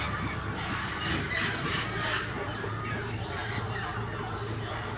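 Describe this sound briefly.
A large flock of amazon parrots, yellow-crowned and mealy amazons, squawking and chattering in a dense, continuous chorus at a clay lick.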